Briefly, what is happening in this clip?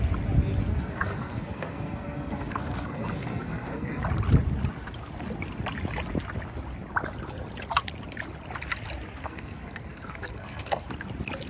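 Kayak paddle blades dipping and splashing in the water, with dripping and light knocks.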